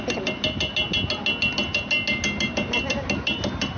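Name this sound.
chipping hammer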